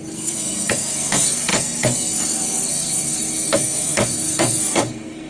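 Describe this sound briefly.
Claw hammer driving nails into the edge of a gmelina wood counter panel.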